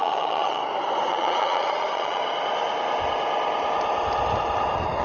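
Radio-controlled model truck running, its electric drive giving a steady high whine. A low rumble joins about three seconds in.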